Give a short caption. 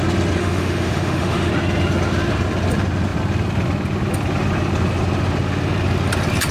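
A small vehicle's engine running at a low, even speed as the vehicle rolls slowly along, giving a constant low hum.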